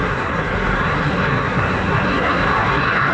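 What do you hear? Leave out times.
Motorcycle riding.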